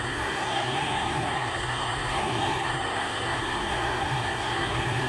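DJI FPV drone's motors and propellers whining steadily, the pitch sinking and rising slightly as the throttle changes.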